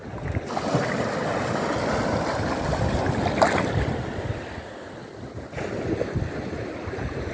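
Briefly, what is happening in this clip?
Small sea waves breaking and washing up onto a sandy beach.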